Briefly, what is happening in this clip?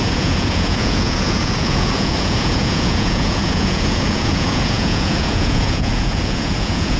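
Steady rush of river water pouring over a low dam spillway and through the whitewater below it.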